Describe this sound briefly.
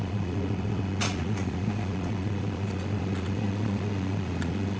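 Steady low electrical hum, typical of mains-powered workshop equipment, with a few faint clicks.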